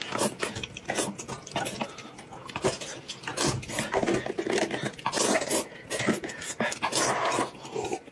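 Close-miked eating sounds: noodles slurped and chewed in irregular short bursts, mixed with small clicks and knocks of chopsticks, a bowl and a glass jar being handled.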